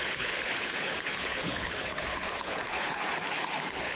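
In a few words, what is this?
audience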